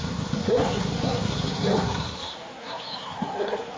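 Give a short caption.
1993 Mitsubishi Colt 1.3's four-cylinder engine idling steadily through its exhaust.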